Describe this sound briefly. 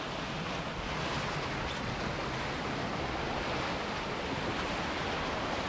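Water rushing and churning around a river rapids raft, with wind on the microphone.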